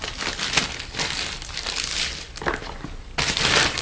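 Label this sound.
plastic wrap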